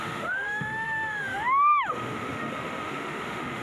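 River rapids rushing steadily as whitewater pours over rocks. One long high-pitched call holds, rises and then drops off sharply about two seconds in.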